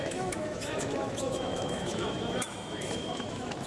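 Fencers' footwork on the piste during a foil bout: repeated sharp stamps and taps with short shoe squeaks, in the echo of a large hall, over a hum of background voices.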